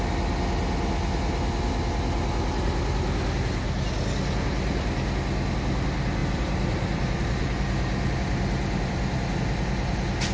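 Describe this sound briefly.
Wirtgen W1900 cold milling machine's diesel engine running steadily as the discharge conveyor is moved.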